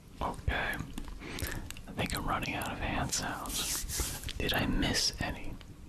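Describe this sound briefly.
Close-miked whispering, mixed with ASMR hand sounds: soft movement of hands and fingers near the microphone and several sharp clicks.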